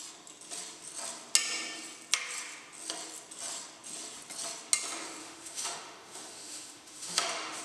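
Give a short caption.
Dry split moong dal being stirred in a nonstick pot with a spatula while it roasts: the lentils rattle and scrape across the pan, with several sharp knocks of the spatula against the pot.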